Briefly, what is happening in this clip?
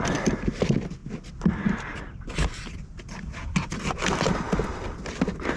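Scattered clicks and knocks of camera gear being handled and packed into a padded case.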